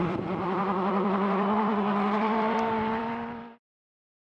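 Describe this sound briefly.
Rally car engine running hard at high revs.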